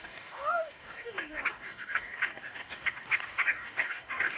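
A flock of ducks, mallards and white domestic ducks among them, quacking in many short calls one after another.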